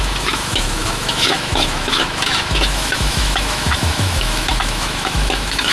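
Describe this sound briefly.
Char kuey teow stir-frying in a wok: a metal ladle scraping and clinking against the wok many times over a steady sizzle.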